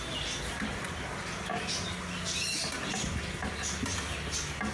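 A plastic submersible aquarium pump being handled and set into a glass sump compartment: about six sharp clicks and knocks of plastic on glass, with light rustling between them.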